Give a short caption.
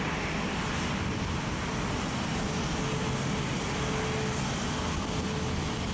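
Jet engines of a four-engine Airbus A340 running at taxi power as it turns on the runway: a steady rush.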